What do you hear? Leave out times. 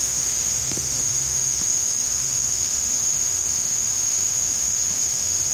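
Crickets trilling in a steady, continuous high tone.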